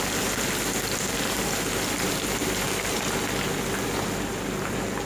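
Diced chicken and onion sizzling in oil in a frying pan: a steady hiss with small crackles that eases off over the last couple of seconds as crème fraîche is poured onto it.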